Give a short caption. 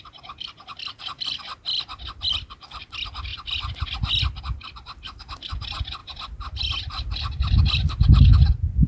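Chukar partridge calling.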